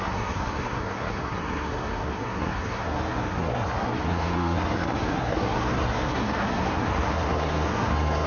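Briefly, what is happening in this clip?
Road traffic on a wide multi-lane road.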